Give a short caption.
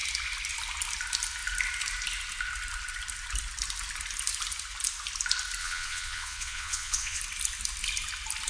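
Water dripping: many drops landing in quick succession, a steady patter of small clicks with frequent short, pitched plinks at varying pitches.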